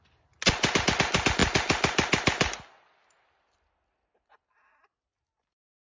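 An M3 "grease gun" .45-calibre submachine gun firing one full-auto burst: about twenty shots at a slow, even rate of roughly nine a second, lasting about two seconds. An echo trails off after the last shot.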